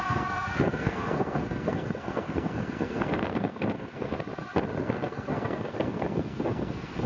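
An emergency-vehicle siren wavers briefly and stops about half a second in. Heavy wind buffeting on the microphone and road noise from a fast-moving vehicle follow.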